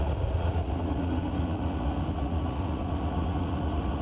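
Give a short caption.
Two front-loading washing machines, a Miele W5748 and a Whirlpool AWM 1400, both in their final spin at top speed (1600 rpm and 900 rpm): a loud, steady spin drone with a low hum and steady whining tones.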